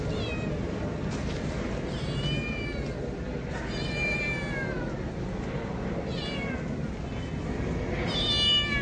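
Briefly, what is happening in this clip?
Young calico kitten meowing repeatedly: about six drawn-out calls that fall in pitch.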